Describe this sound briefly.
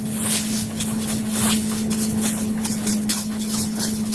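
Leaf rake scraping and rustling through fallen leaves on grass in repeated, irregular strokes, with a steady low hum underneath.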